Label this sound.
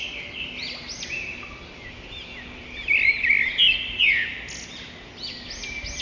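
birds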